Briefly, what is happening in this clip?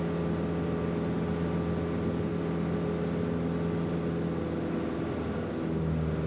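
Single-engine light aircraft's piston engine and propeller droning steadily in flight, heard inside the cabin.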